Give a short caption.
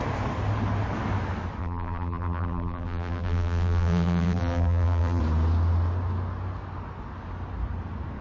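A MINI Countryman's engine running as the car drives and accelerates.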